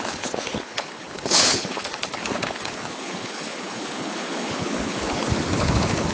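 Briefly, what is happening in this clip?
Winter ambience of dense, fine crackling over a steady rushing hiss of wind.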